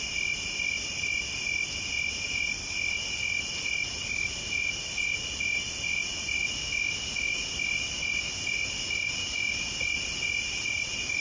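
Insects chirping: a steady, evenly pulsed high trill, with a still higher buzzing trill that comes in phrases of about a second and a half separated by short gaps.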